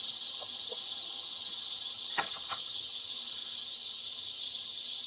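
Steady, high-pitched drone of a chorus of insects. A single sharp click comes about two seconds in, with a fainter one just after.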